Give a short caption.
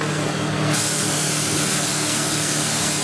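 Air spray gun hissing as it lays a colour coat of paint on car body panels, the hiss breaking off briefly several times, over a steady low hum.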